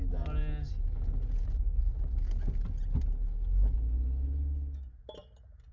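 Steady low road and engine rumble inside a moving car's cabin, with a man's voice briefly near the start. About five seconds in the rumble cuts off suddenly to a much quieter background, broken by one brief sharp click.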